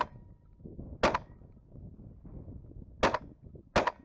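Shotgun fired four times at close range at uneven intervals: two shots about a second apart, then a pause of about two seconds, then two more under a second apart.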